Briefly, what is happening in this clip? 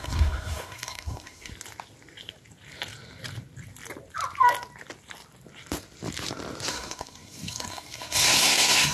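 Cats chewing and crunching raw whole fish.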